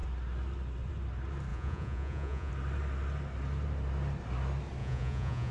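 A motor vehicle engine running steadily at idle, a loud low hum that holds throughout.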